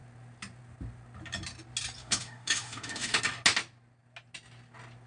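Crossbow gear being handled: a run of clicks and metallic rattles, thickest between about two and four seconds in.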